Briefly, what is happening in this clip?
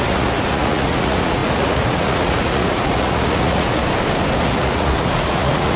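Waterfall whitewater rushing down a rock chute, heard up close: a loud, steady, unbroken rush of water.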